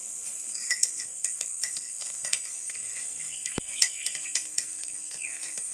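Steady high-pitched drone of insects, with scattered light clicks and taps and a short chirp about four and a half seconds in.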